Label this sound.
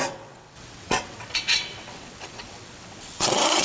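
impact wrench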